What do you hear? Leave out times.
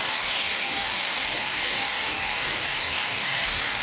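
Large band sawmill running steadily between cuts, with its blade and drive making a constant, even noise that does not change.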